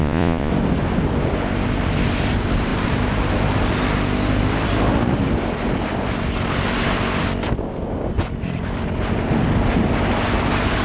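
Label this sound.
dirt bike engine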